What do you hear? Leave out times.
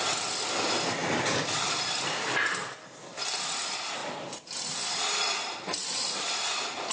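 A manual chain hoist being hauled: the chain rattles through the block and the ratchet pawl clicks on and on, with brief pauses.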